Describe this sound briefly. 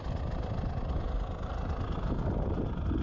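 Enduro dirt bike engine heard from on board, revving up and dropping back over and over as the rider works the throttle.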